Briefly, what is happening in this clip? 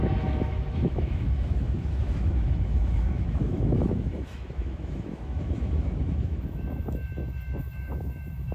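Two diesel-electric freight locomotives, an EMD SD70ACU and a GE AC4400CW, working at full power to pull a heavy train up a grade, with a deep, steady engine rumble and rolling rail noise.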